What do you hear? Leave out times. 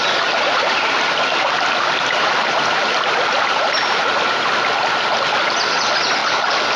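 Running stream water trickling and splashing.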